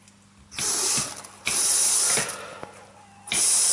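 Aerosol throttle body cleaner hissing through a motorcycle fuel injector that is held open on battery power, as a final flush and spray-pattern check. It comes in three bursts, each starting abruptly. The last burst begins about three and a half seconds in, is the longest, and is still going at the end.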